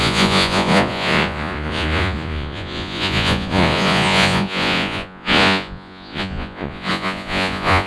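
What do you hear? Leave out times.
Plasterboard knife sawing through a sheet of closed-cell polyurethane foam, a rapid run of rasping strokes.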